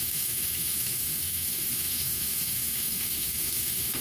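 Sliced green chile and white onion frying in a little oil in a skillet: a steady crackling sizzle, with a couple of light clicks near the end.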